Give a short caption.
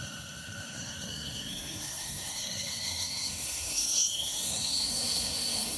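Radio-controlled model helicopter spooling up on the ground. Its motor whine climbs in pitch in stages.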